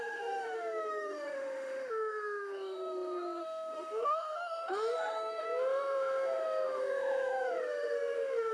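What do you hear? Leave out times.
North American gray wolf pack howling in chorus: several overlapping howls held and gliding slowly down in pitch.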